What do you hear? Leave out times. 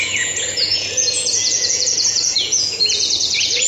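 Many small birds chirping and trilling over one another in a dense, continuous chorus that swells and fades in waves.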